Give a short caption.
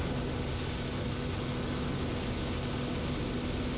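International 1460 axial-flow combine running at a steady, even hum, its six-cylinder diesel engine, threshing rotor and unload auger all turning, while shelled corn pours from the auger spout into the grain box.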